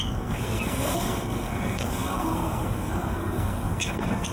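BMX bike riding on a concrete skatepark: a steady low rumble of tyres rolling on the concrete, with a few sharp knocks and clicks. The loudest knock comes about three-quarters of the way through.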